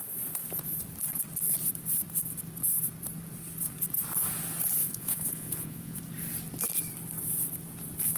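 Handling noise from a phone camera being moved and set down: scattered small clicks and rubs over a steady low hum in a quiet room.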